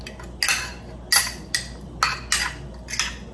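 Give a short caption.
Metal spoon stirring a thick tomato-and-carrot paste in a small ceramic bowl.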